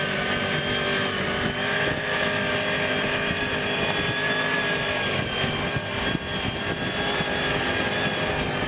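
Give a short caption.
Engine of an amphibious all-terrain vehicle running steadily under load while driving through water, its pitch shifting a few times, with the churn and splash of the water around it.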